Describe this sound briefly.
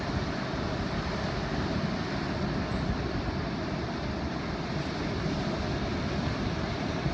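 Surf breaking and washing through shallow water, with wind buffeting the microphone in a steady low rumble.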